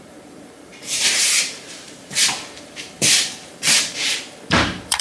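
A few soft, short rustling noises from a person moving about, then a thump and a couple of quick clicks near the end, after which the sound cuts off abruptly.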